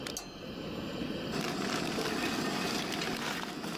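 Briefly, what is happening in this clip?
Knocks and clatter as a Coleman two-burner propane stove is handled and its lid and windscreen flaps are opened on a wooden picnic table.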